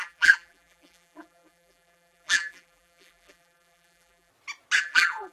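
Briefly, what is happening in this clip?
White puli puppies yipping and squealing.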